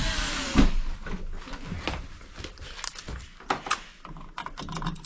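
Cordless screwdriver running briefly, driving a wall switch's mounting screw into the electrical box, followed by scattered small clicks and knocks as the switches are handled and seated.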